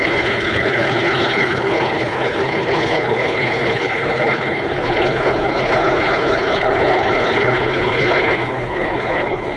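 Model-railway DCC sound decoder reproducing a Class 37 diesel's English Electric engine through a small EM1 speaker, running with a steady drone as the model moves away. It gets a little quieter about eight and a half seconds in.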